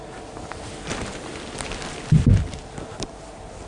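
A gas-strut lift-up bed platform being lowered shut, with faint rustling and handling noises and then one dull, low thump about two and a half seconds in as it comes down onto the frame.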